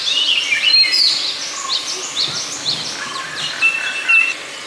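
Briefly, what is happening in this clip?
Forest birds calling over a steady background chorus of chirps, barbets among them.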